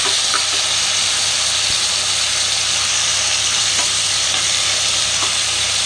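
Tomatoes frying in hot tempered oil in a pan: a steady, bright sizzle with a few small clicks scattered through it.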